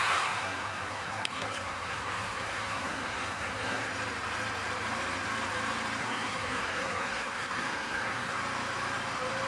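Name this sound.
motorcycle engine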